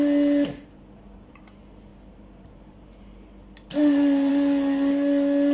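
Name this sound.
desoldering gun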